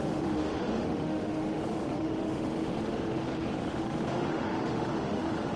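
Steady city traffic noise: an even rumble of vehicles with a faint steady hum running through it.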